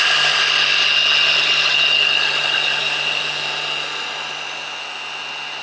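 Small electric mini chopper running without a break, blending cashew-nut pesto with added oil: a steady motor whine that grows gradually quieter over the second half.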